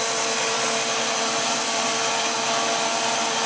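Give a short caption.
Two-stage recycling machine running steadily.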